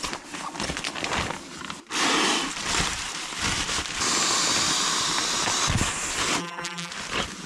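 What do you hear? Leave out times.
A metal shovel scraping and knocking burning logs as a wood fire is broken down and banked, with crackling and clatter. Later comes the rustle of nylon bedding gear being handled.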